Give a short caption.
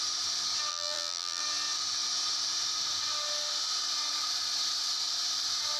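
CNC router spindle running at high speed while its carving bit cuts a relief pattern into a wooden panel: a steady loud whine with cutting hiss.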